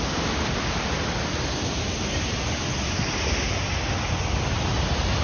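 Pacific surf breaking and washing over a rocky shore, a steady rushing noise that grows slightly louder near the end, with wind rumbling on the microphone.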